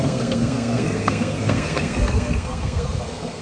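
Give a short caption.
Outdoor canal ambience.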